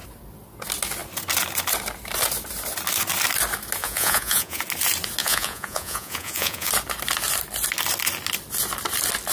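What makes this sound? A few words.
paper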